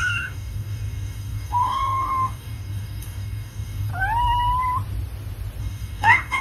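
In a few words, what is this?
cat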